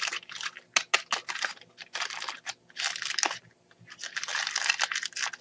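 Small clear plastic bag crinkling in irregular bursts, with a few light clicks, as ear tips are handled and pulled out of it.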